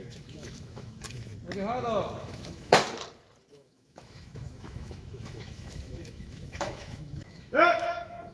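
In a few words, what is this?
catcher's mitt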